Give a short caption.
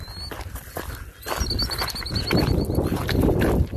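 Footsteps crunching and scuffing over loose stones and gravel on a dry rocky lakeshore, an uneven run of short crunches with low rumbling swells between them.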